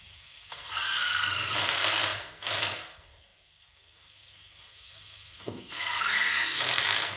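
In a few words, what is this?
cordless driver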